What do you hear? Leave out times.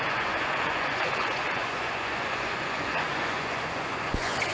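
Water rushing and splashing steadily around the rider in a water slide's splash pool.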